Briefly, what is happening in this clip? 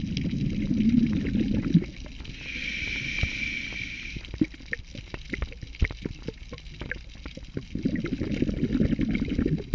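Scuba diver breathing through a regulator underwater: a short hiss on each inhale alternates with a gurgling burst of exhaled bubbles, about five breaths in all. Scattered sharp clicks run through it.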